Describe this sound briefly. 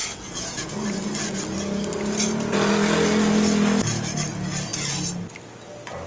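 Wire whisk stirring thin gravy in a metal pan, clicking and scraping against the pan.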